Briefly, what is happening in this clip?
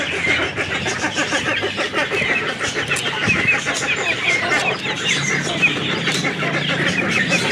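Domestic hens clucking over a steady, dense chatter of many short high chirps from other birds.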